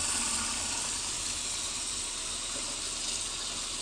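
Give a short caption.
Water running steadily from a kitchen faucet into a stainless-steel sink, a continuous rush, with a few faint knocks now and then.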